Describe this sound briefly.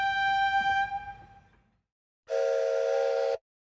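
Three separate steam locomotive whistle blasts.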